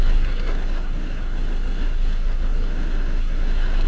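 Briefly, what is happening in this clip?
Small cabin motor boat underway: its engine runs with a steady low drone under an even rushing noise.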